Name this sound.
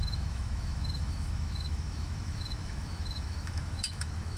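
insect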